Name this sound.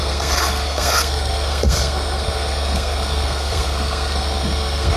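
snow brush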